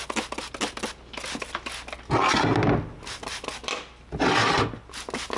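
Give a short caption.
Small hand wire brush scrubbing the dirty cast-iron frame of a Dake arbor press: a rapid rasping scrape in many short strokes.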